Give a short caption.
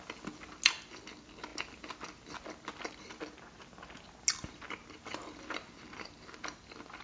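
Close-miked chewing of a sushi roll with crispy tempura flakes: faint, irregular small crunches and mouth clicks, a few sharper crunches now and then.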